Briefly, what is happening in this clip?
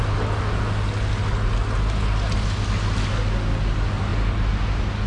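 Water from a hose running and splashing over a marlin loin and the wet floor, over a steady low hum.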